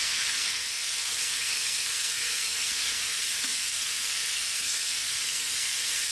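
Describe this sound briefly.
Chicken and vegetable kebabs sizzling steadily on a hot flat griddle plate over a gas burner, as the marinade fries on the plate.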